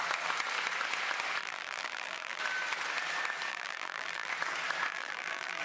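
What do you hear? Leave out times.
Audience applauding.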